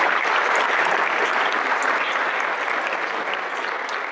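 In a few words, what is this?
applause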